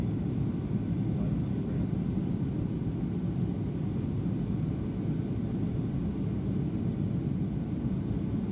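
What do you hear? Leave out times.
Steady cabin noise inside a Boeing 737-800 on approach: the low drone of its CFM56 turbofan engines and the rush of air along the fuselage, heard from a window seat beside the wing, with a faint steady hum underneath.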